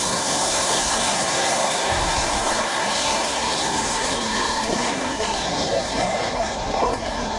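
Steady hiss of the jet turbines of Zapata's five-turbine flyboard in flight.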